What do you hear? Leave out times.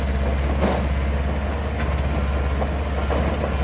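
Mechanical digger working on demolition: its diesel engine runs steadily with a deep hum, with scattered knocks and clanks from the work.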